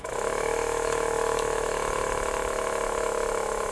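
Portable 12-volt air compressor (tire inflator) switched on with a click, then its motor running steadily. It is struggling: the compressor is under-powered, running straight off a 100-watt solar panel through a 12-volt buck converter.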